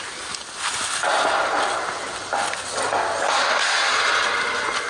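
Footsteps crunching and shuffling through dry leaf litter and dirt, an uneven rustle that is loudest between about a half and three and a half seconds in.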